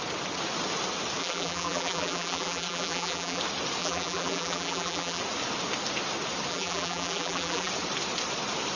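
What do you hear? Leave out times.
Steady rain falling: an even hiss with scattered faint ticks of individual drops.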